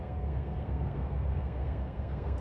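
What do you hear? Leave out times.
Steady low rumble of a moving bus, engine and road noise, heard from inside the passenger cabin while it drives along the highway.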